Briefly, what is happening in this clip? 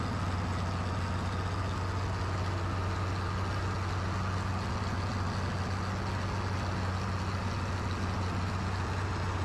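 International 1256 tractor's diesel engine running steadily at an even speed, with a strong low hum.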